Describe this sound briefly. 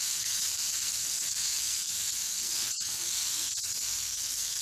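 Chopped onions sizzling steadily in fat on a hot Blackstone 22-inch flattop griddle as they are turned with tongs.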